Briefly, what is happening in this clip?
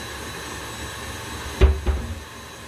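Stand mixer running steadily, whisking a cake batter over a long mixing time. Three sharp knocks of kitchen things being handled sound over it.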